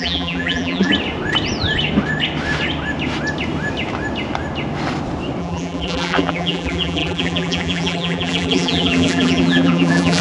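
Songbirds singing, with repeated downslurred whistles and a fast trill about five and a half seconds in.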